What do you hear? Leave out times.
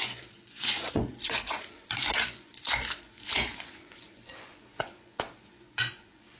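A metal potato masher knocking and scraping against a ceramic bowl in a series of irregular strikes while it mashes cottage cheese.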